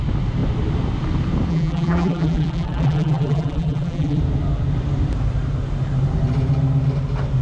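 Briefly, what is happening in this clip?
Car engine accelerating away from a stop.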